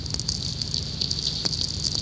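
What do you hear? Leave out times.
Sferics, the natural radio pulses from distant lightning made audible through a VLF receiver: a dense, steady crackling with a high hiss and scattered sharper clicks, over a low hum.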